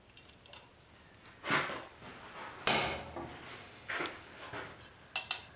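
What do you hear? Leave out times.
Locking pliers and a sheet-steel patch being handled on a workbench: a handful of separate metallic clinks and clatters.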